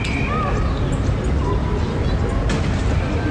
El Parque de Los Azules is a famous neighborhood park with a great variety of elements for recreation, it’s a place where many children and young people go to have fun. The fundamental sound is the sound of traffic, because despite being a quiet park, the distance between it and Highway 30 is five blocks, therefore, the sound of traffic is very noticeable, especially in low frequencies. As a sound signal we find the singing of birds, the barking of dogs and the passing of bicycles. The characteristic sound mark of the place are the screams of children, who shout recognizable words in Spanish. You hear the word "tapabocas" a couple of times, this is an important factor, knowing that we are in 2021.
27 May 2021, 15:00